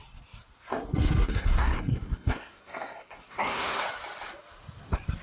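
A plastic spatula stirring chickpeas in thick tomato sauce in a metal pot, with scattered clicks and scrapes against the pot and a louder stretch about a second in. A dog's voice is also heard.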